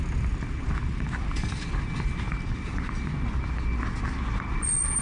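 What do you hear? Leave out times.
Steady city road traffic, a continuous low rumble of passing cars and trucks.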